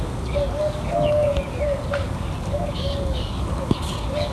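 A dove cooing: a long run of short, soft notes repeated over and over, with small birds chirping higher above it. One brief sharp tap sounds near the end.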